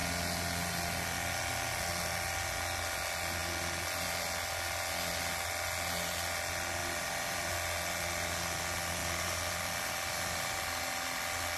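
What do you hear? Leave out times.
Cordless battery-powered pressure washer running: the small electric pump motor gives a steady whine with a hiss over it, unchanging in level.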